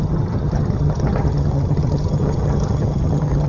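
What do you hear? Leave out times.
Heavy wind buffeting on a bike-mounted camera's microphone during a fast bicycle descent: a steady, loud low rush, with a faint high whine drifting slowly down in pitch.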